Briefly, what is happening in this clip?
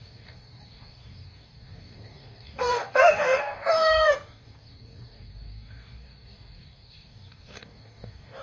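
Rooster crowing.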